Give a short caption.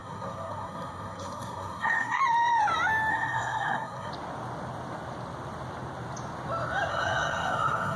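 Roosters crowing: three long crows.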